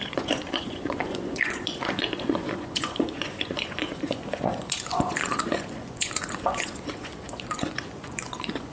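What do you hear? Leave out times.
Close-miked chewing and eating of spicy seafood noodle soft tofu stew, with many short wet mouth clicks and smacks. There are denser, louder stretches of eating a few times.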